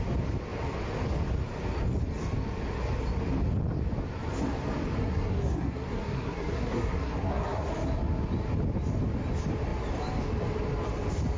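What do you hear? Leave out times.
Mumbai suburban local train running: a loud, steady rumble and clatter of wheels on the rails.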